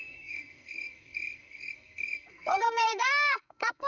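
Cricket chirping in a steady pulse, about three chirps a second; about three-quarters of the way in, a loud high voice cries out with sweeping pitch.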